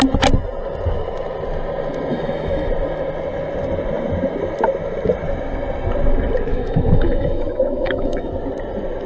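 Underwater sound picked up by a speargun-mounted camera as a spearfisher dives: two sharp knocks about half a second in, then a steady, muffled rush of water.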